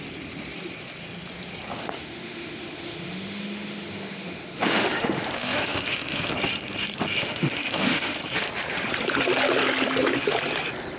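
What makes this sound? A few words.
fishing reel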